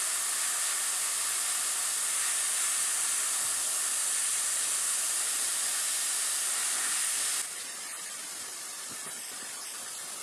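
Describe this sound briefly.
Gravity-feed airbrush spraying yellow paint: a steady hiss of air and paint from the nozzle.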